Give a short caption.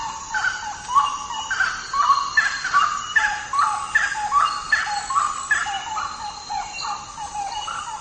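Gray-cowled wood rail (saracura-três-potes, Aramides cajanea) calling.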